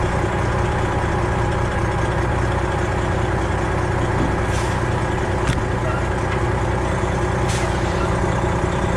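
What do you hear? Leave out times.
Semi truck's Detroit Diesel 12.7-litre engine running steadily at an even pitch.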